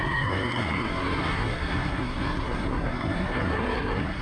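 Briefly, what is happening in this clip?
Sport motorcycle engine running at riding speed under steady wind rush on the camera microphone.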